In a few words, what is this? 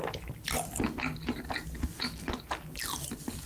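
chewing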